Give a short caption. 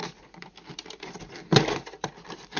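Hands handling and opening a cardboard miniatures box: scattered taps, scrapes and rustles of cardboard and packaging.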